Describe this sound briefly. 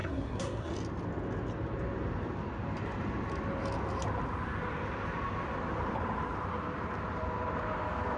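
Steady rumble of road traffic going by, with no single event standing out.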